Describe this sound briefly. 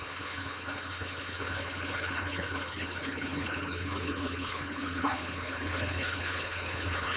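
A steady drone from a running electric motor, a low hum with a few steady overtones and some hiss over it, unchanging throughout.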